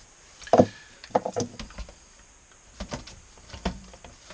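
Plastic bidet toilet seat being set down on a porcelain toilet bowl and worked into place: one loud knock a little under a second in, then several lighter knocks and clunks.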